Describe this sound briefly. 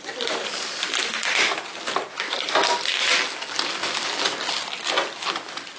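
Plastic packaging bag crinkling and rustling as it is handled and pulled off a computer monitor, with polystyrene packing pieces knocked about.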